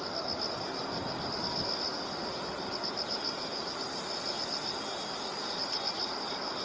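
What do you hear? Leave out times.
Insects chirring in a steady, fast-pulsing high drone over a low outdoor rumble.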